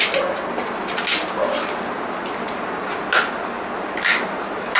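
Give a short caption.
BoomCo Smart Stick foam darts being pulled one at a time off a paper target. Each sticky tip gives a short, sharp snap as it comes away, about a dozen snaps at irregular intervals; the tips are still gripping the target firmly.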